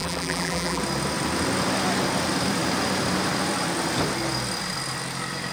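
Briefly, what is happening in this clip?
Off-road 4x4 vehicle engine running.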